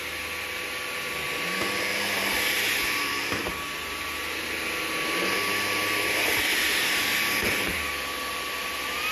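Levoit cordless pet-hair stick vacuum with a motorised brush head running on a shaggy rug, its motor whining steadily while the rush of air swells and fades with each push and pull. There are a couple of sharp clicks, and about three quarters of the way through the motor's whine steps up in pitch and holds there.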